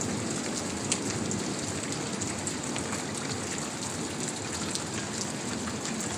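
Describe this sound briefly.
Rain from a thunderstorm falling steadily, with many individual drops ticking sharply close by.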